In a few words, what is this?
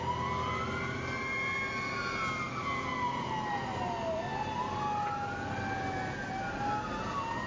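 siren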